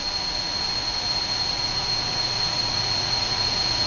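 Steady hiss with a constant thin high-pitched whine and a low hum: the noise floor of an old videotape recording, with no speech.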